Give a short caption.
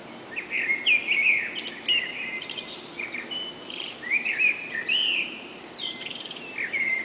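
Several songbirds singing a dawn chorus, short varied phrases overlapping one another, over a steady low background noise.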